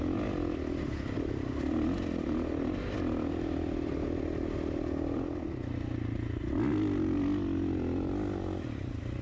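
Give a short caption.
KTM 450 XC dirt bike's single-cylinder four-stroke engine running under way on a dirt trail, its note shifting several times with throttle and gear changes.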